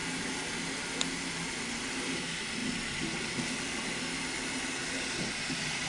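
Kitchen faucet running steadily into a stainless steel sink as a gutted catfish is rinsed under the stream by hand, with one short sharp click about a second in.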